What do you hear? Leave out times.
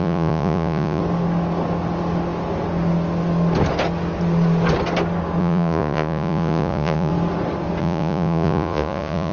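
A boat engine running steadily under way, a constant low drone with a few sharp knocks scattered through it.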